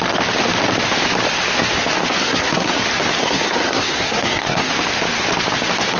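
Steady rain falling, with many irregular drop ticks close by over an even hiss.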